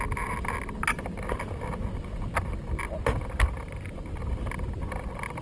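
Wind rumbling across a microphone mounted on a hang glider, with a few sharp knocks and clicks; the loudest comes about two and a half seconds in.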